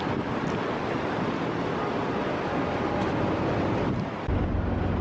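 City street traffic noise with wind buffeting the microphone; a heavier low rumble comes in about four and a half seconds in.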